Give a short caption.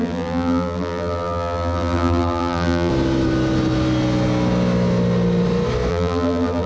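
Ducati 999S's L-twin engine under hard riding, the revs climbing and falling again and again, with stepped jumps in pitch between gears.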